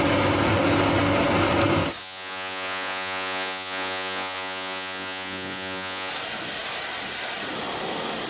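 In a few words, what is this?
paint spray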